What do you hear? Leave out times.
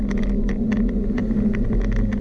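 Steady motor hum of a small motorised vehicle carrying the camera, with many sharp clicks and rattles as it rolls over paving and floor tiles.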